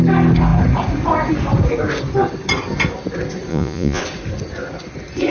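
Knife and fork clinking and scraping on a ceramic plate, in short scattered clicks, with voices talking nearby. A held chord from a live band dies away about half a second in.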